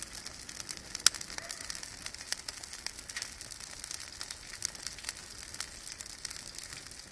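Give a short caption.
Wood fire burning in a washing-machine-drum fire pit, crackling steadily with irregular sharp pops.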